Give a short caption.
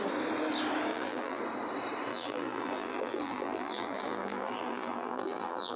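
Small birds chirping: repeated short, high, downward-sliding chirps scattered over a steady background hiss, with a few sharp clicks.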